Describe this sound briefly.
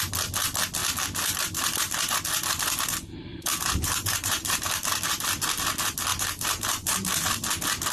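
Rubik's cube being turned fast in the hands during a solve.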